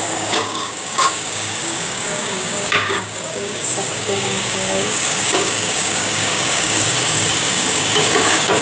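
Sevaiyan (vermicelli) simmering in water in a pan on a gas burner, a steady bubbling sizzle, with a few sharp knocks scattered through it, more of them near the end.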